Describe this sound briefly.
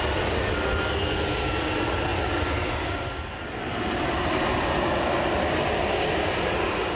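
F-35B Lightning II hovering on its jet engine and lift fan.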